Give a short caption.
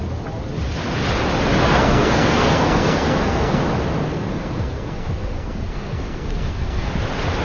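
Surf breaking on a beach.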